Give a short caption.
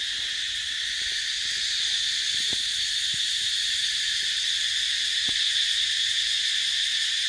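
Steady, high-pitched chorus of insects droning without a break, with a few faint clicks.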